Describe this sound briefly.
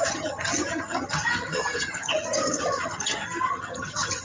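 Rice and fish curry being mixed and squeezed by hand on a steel plate: wet squishing with sharp clicks of fingers and rice against the metal.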